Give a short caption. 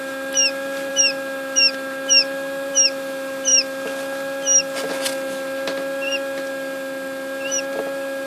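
Newly hatched quail chick peeping.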